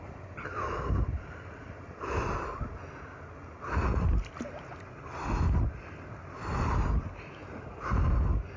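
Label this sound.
breathing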